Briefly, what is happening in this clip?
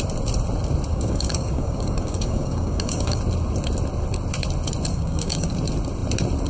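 Wood fire crackling, with frequent sharp pops over a low steady rumble.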